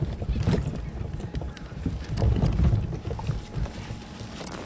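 Irregular knocks and thumps against a kayak hull, with a few sharp clicks, loudest around the middle.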